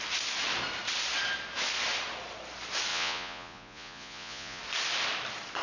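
A run of sharp swishing noise bursts, five or six in all, each starting suddenly and fading within about a second: rushing and handling noise on a handheld camera's microphone as the camera is swung about.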